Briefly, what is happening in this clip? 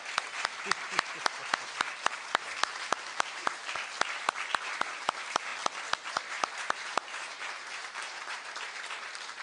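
Audience applauding.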